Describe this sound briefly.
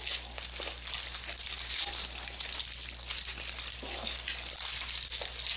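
Close-miked eating sounds: many small, irregular crackles and crunches of crispy deep-fried pork skin and fried garlic being handled, pulled apart and chewed.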